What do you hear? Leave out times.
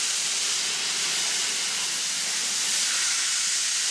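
Steam locomotive sounds two short whistle blasts.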